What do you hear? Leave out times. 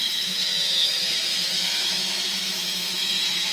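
A scratch-built multirotor drone hovering close by: its electric motors and propellers make a steady whirring hum with a high whine that drifts slightly in pitch as it holds position.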